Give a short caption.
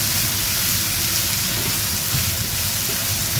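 Chopped onion and garlic sizzling steadily in hot oil and butter in a non-stick pan, stirred with a nylon slotted turner.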